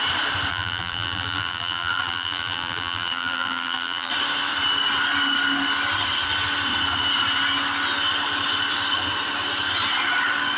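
Handheld electric belt sander running with a steady whine as it sands the face of a thin wooden board.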